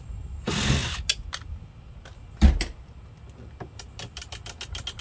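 Hands-on handling noise while taking apart a plastic ride-on toy car: a short scraping rustle about half a second in, then a loud thud about two and a half seconds in as a cordless drill is set down on the pavement, followed by a run of quick small clicks from plastic parts being worked by hand.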